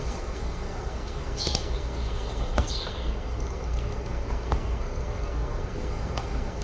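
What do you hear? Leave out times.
A few scattered, light clicks and taps from a computer pointing device, over a low steady hum.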